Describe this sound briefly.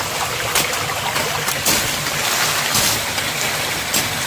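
Irregular sharp knocks and clicks over the steady rush of a small stream.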